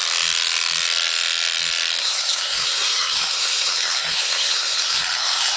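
Corded electric sheep-shearing clippers running steadily as they cut through a sheep's fleece, a loud constant buzz.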